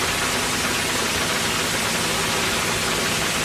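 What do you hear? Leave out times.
Top fuel dragster's supercharged V8 running steadily at a loud, harsh, even pitch, with a heavy noisy wash over the engine note.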